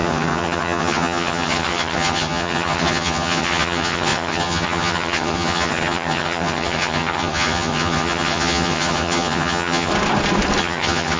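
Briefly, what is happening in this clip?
Bush Hog Model 305 rotary cutter mowing behind a running tractor: its spinning blades chop dry leaves and sticks with a dense, continuous crackling clatter over the steady sound of the tractor engine.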